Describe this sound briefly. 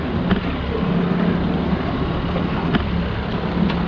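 Boat's outboard motor idling steadily with a low hum, over wind and water noise, with a few light clicks and taps from the gear on deck.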